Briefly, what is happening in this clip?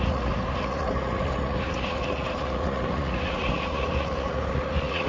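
Small skiff outboard motor running at a steady hum, with wind on the microphone. A baitcasting reel is cranked in short spells while a hooked fish is reeled in.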